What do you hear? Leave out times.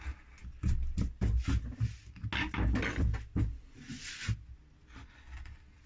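Hand carving chisel cutting into linden wood.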